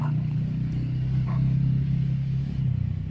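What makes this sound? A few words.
engine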